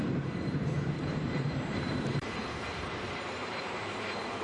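Tram running along its rails: a steady clatter of running noise with a faint high whine above it. The low hum steps down in pitch and the level eases a little about halfway through.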